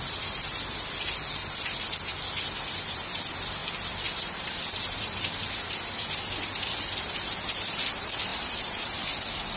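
Heavy rain falling steadily on pavement and a roof overhead, a dense, even hiss with many small drop ticks.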